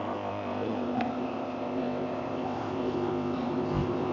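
A steady low mechanical drone, like an engine or machine running, growing slightly louder near the end, with a couple of faint clicks.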